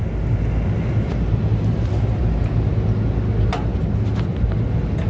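Steady low hum of a walk-in freezer's rooftop condensing unit with only its condenser fan motor running and the compressor off; the fan is turning slower than it should. A few light clicks.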